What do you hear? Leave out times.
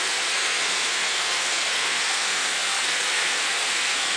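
Small waterfall: several thin streams of water falling down a rock cliff and splashing into a pool, a steady hiss that does not change.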